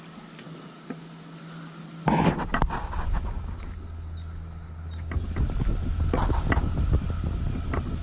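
Wind buffeting the camera microphone: a loud, uneven low rumble that starts suddenly about two and a half seconds in and grows gustier near the end, over a steady low hum.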